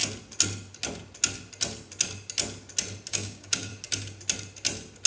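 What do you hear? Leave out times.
Homemade wooden pendulum escapement, driven by a tape-measure spring motor, ticking in a fast, steady rhythm as the pendulum swings. It runs at this fast pace because the tape-measure spring pushes it with too much force.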